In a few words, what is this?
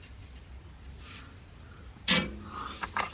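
hand tools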